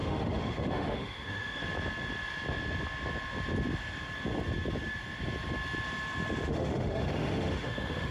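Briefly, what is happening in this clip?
A vehicle engine running with a constant high whine, under an uneven, gusty low rumble of wind on the microphone.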